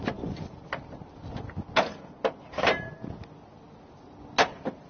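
Metal clinks and knocks as the brake pulley is worked loose and lifted off the mower deck's blade spindle, several sharp ones in the middle and a loud single clink near the end. One clink rings briefly, like metal on metal.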